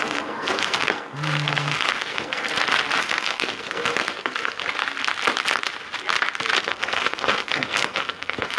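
Plastic packaging being handled off-camera: continuous crinkling and rustling with many sharp crackles.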